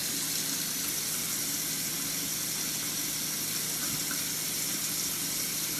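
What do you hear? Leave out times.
Bathroom sink tap running in a steady stream, left on so the cold water warms up.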